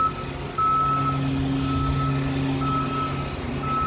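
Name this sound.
backup alarm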